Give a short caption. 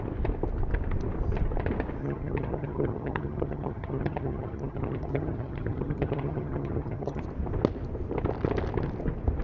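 Many fireworks and firecrackers going off at once: a dense, continuous crackling and banging.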